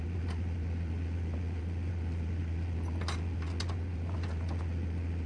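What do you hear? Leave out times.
A truck's engine running with a steady low drone while driving, with scattered light clinks and rattles of loose metal over the bumps.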